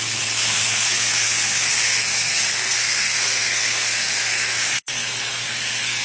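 Teriyaki sauce sizzling steadily in a hot steel pan around a seared steak as it reduces to a glaze, with a low steady hum underneath. The sound drops out for an instant about four and a half seconds in.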